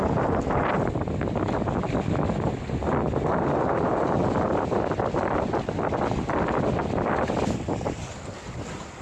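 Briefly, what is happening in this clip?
Wind buffeting the microphone and water washing along a sailboat under way.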